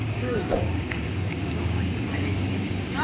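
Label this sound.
sticks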